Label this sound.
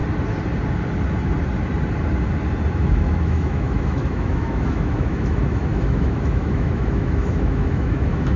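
airliner cabin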